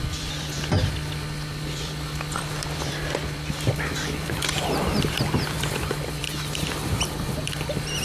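African wild dogs twittering and squeaking in short, high chirps while the pack crowds together with its pups. A sharp click about a second in, and a low steady hum underneath.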